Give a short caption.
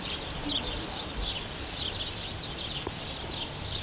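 Seaside ambience with breaking surf.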